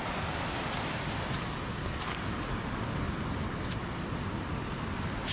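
Steady rush of surf breaking on a sandy beach, mixed with wind noise, with a sharp click near the end.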